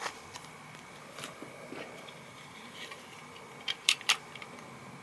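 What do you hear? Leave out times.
Plastic LEGO bricks being handled and pressed together: scattered sharp clicks at irregular intervals, some in quick pairs.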